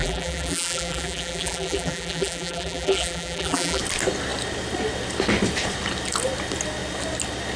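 Chewing and wet mouth sounds of someone eating saucy orange chicken and rice, with small clicks and scrapes of a plastic fork in a foam takeout tray. Two louder sharp clicks come about a half and three and a half seconds in.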